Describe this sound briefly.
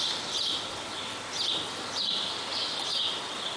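Small birds chirping over and over in quick, high, repeated notes.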